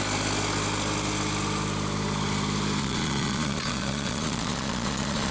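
JCB micro mini excavator's small engine running steadily at working speed while the machine is operated. Near the end its pitch falls sharply as the engine slows down.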